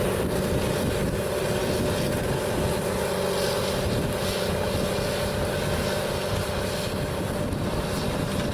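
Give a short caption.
John Deere 8420 tractor's six-cylinder diesel engine running steadily under load while pulling a mounted plough through the soil, a constant drone.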